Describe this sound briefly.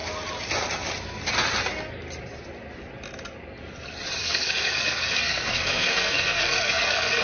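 Dry rice poured from a plastic bag into a plastic bowl, with the bag rustling.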